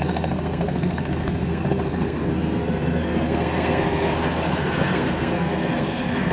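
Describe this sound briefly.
Eurocopter EC120B Colibri helicopter starting up.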